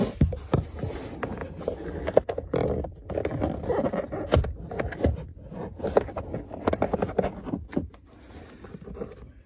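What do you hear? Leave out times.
Hands feeding a thin microphone cable through plastic steering-column trim: irregular scraping and rustling of fingers and wire against the plastic.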